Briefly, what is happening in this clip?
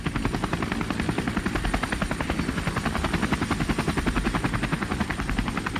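Helicopter rotor blades chopping in a rapid, even rhythm.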